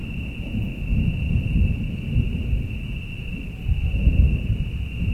Campo do Gerês, Portugal - Thunderstorm - Thunderstorm
Thunderstorm in the distance, with criquets, owls and ocasional dogs, at Peneda-Geres park, Portugal. Recorded at 4 am in the morning with a SD mixpre6 and a BP4025 XY stereo microphone.